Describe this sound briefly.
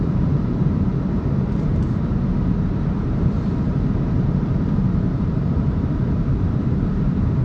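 Steady engine and tyre noise of a car being driven.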